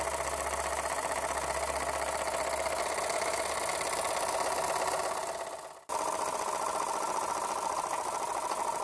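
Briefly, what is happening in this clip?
A small, decades-old toy stationary steam engine running at speed.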